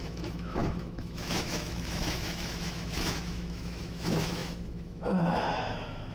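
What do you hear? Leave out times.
A plastic shopping bag rustles, with a couple of knocks as the bag and a boxed item are set down on a bed.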